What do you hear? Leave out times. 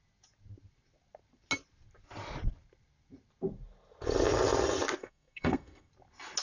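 Close-up mouth sounds of a person eating borscht and string cheese.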